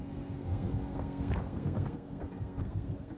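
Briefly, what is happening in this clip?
Speedboat's 250-horsepower outboard motor running under way at speed, a steady engine drone mixed with water rushing past the hull and wind on the microphone.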